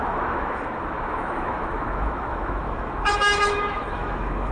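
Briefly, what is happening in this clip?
Steady road-traffic noise.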